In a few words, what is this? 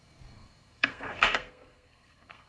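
cold saw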